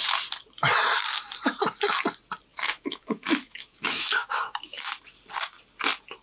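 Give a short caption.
Close-up crunching and chewing of crisp fried corn tortilla chips: many sharp, irregular crunches as the chips are bitten and chewed.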